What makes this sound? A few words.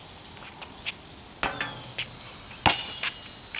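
basketball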